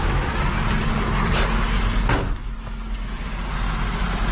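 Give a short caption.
A Ford 7.3-litre V8 diesel truck engine idling steadily.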